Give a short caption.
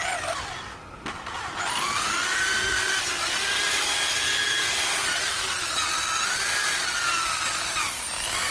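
Bosch corded electric drill spinning a wire cup brush against a rusty steel wheel to strip the rust. The motor whines steadily, and its pitch sags and recovers as the brush is pressed into the metal.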